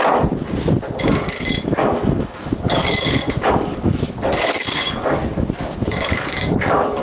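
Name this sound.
ratchet wrench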